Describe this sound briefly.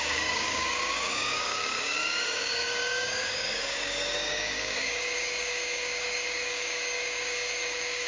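Traxxas Slash Ultimate's brushless motor and drivetrain spinning the wheels free off the ground at full throttle on a 3S battery.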